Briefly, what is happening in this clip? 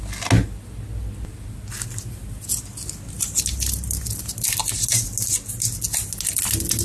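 Foil lollipop wrapper being crinkled and torn open by hand.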